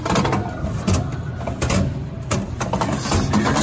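White plastic tray being handled and slid out of a compartment at the base of an arcade cabinet, giving irregular plastic knocks and rattles, the loudest about three and a half seconds in.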